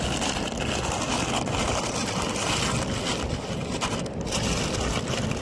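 Paper rustling and crinkling as a sheet wrapped around meat is folded and pressed flat by hand, with a few sharper crackles about three and a half seconds in.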